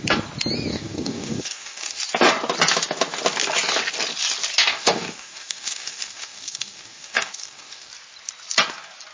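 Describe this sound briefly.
Whole smoked rabbits being torn apart by hand on a steel platter: charred skin and meat crackling and ripping. Sharp snaps and clicks sound against the metal.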